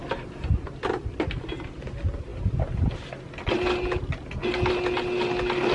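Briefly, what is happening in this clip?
Singer Quantum XL 1000 computerized sewing machine test-sewing a straight stitch on fabric scraps: a few scattered clicks first.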